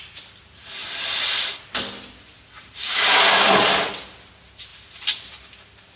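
A wooden-framed panel being slid and scraped across a large flat board: two swells of rubbing, about a second in and a louder one about three and a half seconds in, with a few light wooden knocks in between and after.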